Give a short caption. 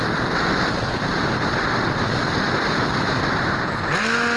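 Dynam Hawk Sky RC plane's electric motor and propeller whining steadily at high throttle.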